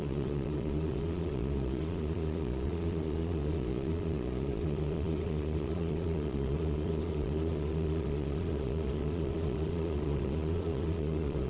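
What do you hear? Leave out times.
Steady cabin rumble of a Boeing 717-200 in its climb, from its two rear-mounted Rolls-Royce BR715 turbofans and the air rushing past the fuselage.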